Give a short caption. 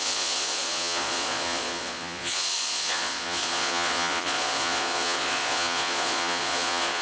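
Automatic reinforcing wire mesh welding machine running at speed, its welding head spot-welding cross wires onto the line wires: a steady hiss-like clatter full of rapid fine clicks with a few faint steady tones.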